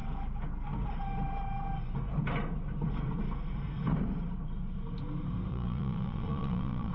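Garbage truck running, heard from inside its hopper: a steady low rumble, with a held whine near the start and two sharp clanks about two and a half and four seconds in.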